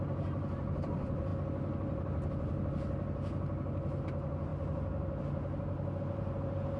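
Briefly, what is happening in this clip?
Small fishing boat's inboard engine running steadily under way: a constant low drone with a steady whine above it.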